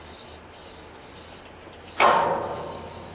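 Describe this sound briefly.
Aerosol spray paint can hissing in short bursts as a piece is painted on a freight boxcar.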